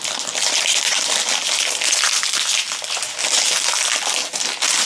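Shiny plastic blind bag crinkling and crackling as hands squeeze and work it open, with irregular crackles throughout.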